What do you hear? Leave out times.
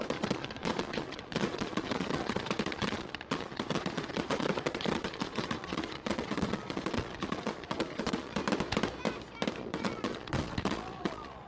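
Fireworks going off at close range.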